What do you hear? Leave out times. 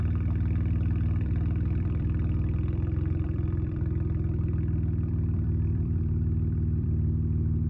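BMW 335i's N54 twin-turbo straight-six idling shortly after a cold start, heard at the tailpipes of a straight-piped custom exhaust with catless downpipes.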